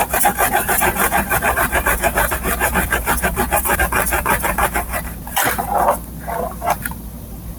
Sound effects > Objects / House appliances
Rubbing a Pencil against Domino's Pizza Box
I had no other cardboard object in the house so I got a pencil and my laptop and went downstairs to the kitchen and went up to the pizza and started rubbing the pencil against the outside of the lid of the Domino's Pizza Box which is slightly open (which the box is made out of cardboard and Domino's is the name of the brand that made the pizza and box) the pizza box was on the downstairs counter which is made out of granite i think
Dare2025-10, pizza